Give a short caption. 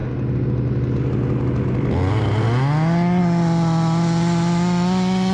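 An engine runs steadily.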